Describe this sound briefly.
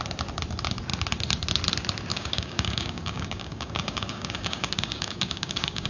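LED face mask handled close to the microphone: faint, continuous crinkling and scratching made up of many quick, light taps and clicks.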